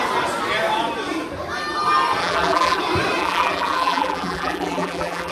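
Many children talking and calling out at once, a steady crowd chatter in a large hall.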